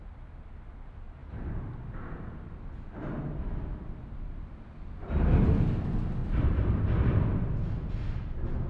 Bonn, Deutschland - urban drum-machine bonn
A bicycle and walking path is leading under the Adenauer bridge directly along the rhine. And as is often the case in such architectural situations, these places become walkable drum-machines due to their traffic.
23 July 2010, 14:10